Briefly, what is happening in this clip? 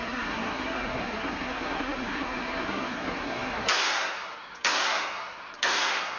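A steady rushing noise.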